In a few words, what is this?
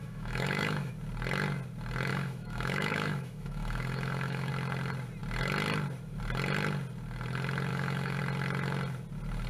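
car engine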